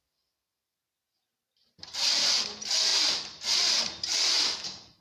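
Knitting machine carriage pushed back and forth across the needle bed four times after a couple of seconds of silence, each pass a rasping sweep of under a second: knitting four rows.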